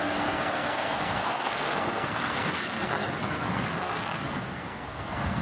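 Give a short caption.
Aircraft engine roar as a display aircraft flies past.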